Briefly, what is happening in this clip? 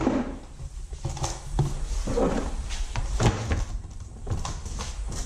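Metal snake tongs and hook knocking and scraping against a plastic holding container as a black mamba is lowered in and the lid is fitted: a string of dull knocks.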